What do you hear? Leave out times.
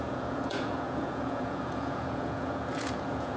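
A metal spoon scraping and tapping as tomato sauce is spread over a tortilla wrap, with a few light clicks, over a steady low hum.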